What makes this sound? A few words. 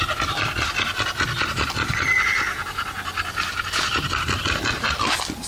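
dog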